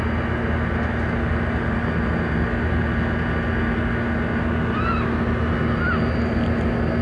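Two short, high mews from a newborn kitten, about a second apart, over a steady background hum.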